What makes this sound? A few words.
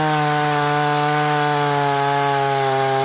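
chainsaw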